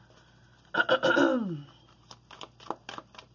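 A short wordless vocal sound, a drawn-out 'hmm' or 'ohh' falling in pitch, about a second in, amid faint scattered clicks and rustles of tarot cards being handled on the table.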